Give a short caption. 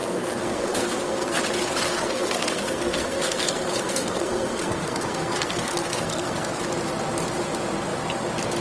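Aluminium foil crinkling and rustling as it is folded and pressed around a vacuum port, over a steady hum of lab equipment.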